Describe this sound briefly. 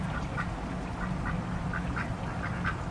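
Pet ducks quacking softly in many short, scattered calls while they forage.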